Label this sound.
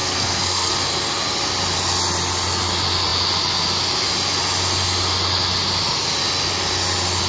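drill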